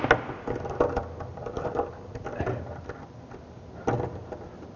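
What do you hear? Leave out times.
Hand work on the pipework of a pedestal wash basin: irregular clicks, knocks and scraping of tools and fittings.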